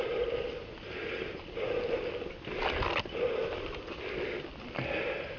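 Mountain-bike rider breathing hard in a steady rhythm, about one breath a second, while pedalling on a dirt singletrack, over the rumble of the tyres and the bike. A couple of sharp knocks sound about two and a half seconds in, likely the bike striking a rock or root.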